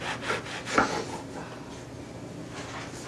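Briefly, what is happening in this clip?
Knife sawing back and forth through the crust of a white bread loaf on a wooden cutting board.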